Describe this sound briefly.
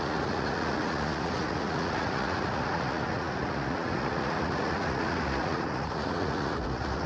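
Loud, steady roar of whitewater pouring down a waterfall and rapids, heard up close from the kayak.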